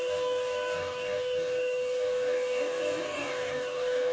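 Steady, loud, high-pitched machine whine held on one pitch with overtones, unchanging throughout.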